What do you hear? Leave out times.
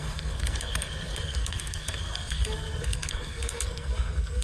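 Wind rumbling on the microphone, with many light clicks at irregular intervals.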